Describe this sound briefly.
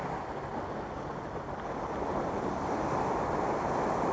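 Small sea waves breaking and washing over rocks, a steady rushing surf that swells a couple of times.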